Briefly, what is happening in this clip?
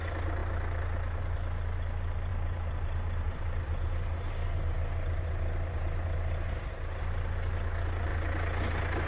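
Mercedes-Benz Actros 1840 LS truck's diesel engine idling steadily.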